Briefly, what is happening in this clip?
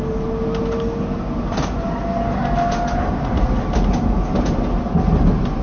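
Stockholm metro train running, heard from on board: a steady rumble with a faint motor whine slowly rising in pitch, and scattered clicks from the wheels on the track.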